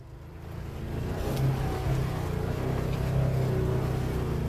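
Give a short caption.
Side-by-side engine running steadily.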